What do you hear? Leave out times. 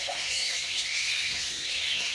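A flock of budgerigars and cockatiels chattering and chirping nonstop, many birds calling over one another.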